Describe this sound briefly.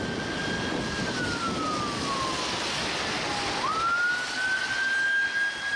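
Emergency vehicle sirens.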